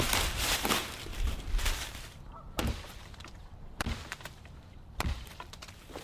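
Dead wood being broken up: a busy run of cracking and crunching, then single sharp cracks about a second apart.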